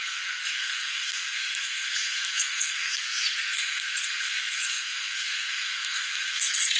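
Dark-eyed juncos feeding, giving faint scattered high chips, heard thin with the low end filtered out. Near the end comes a sharp high note, then a sudden loud flurry of rapid wingbeats as the birds flush.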